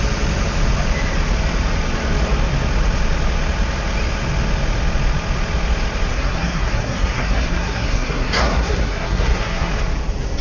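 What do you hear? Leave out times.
Diesel-electric locomotives of a long multi-unit consist rumbling steadily as it rolls slowly past, with a couple of sharp knocks.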